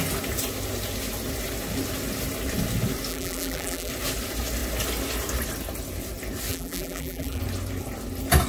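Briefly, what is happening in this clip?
Kitchen tap running into a sink, a steady stream of water.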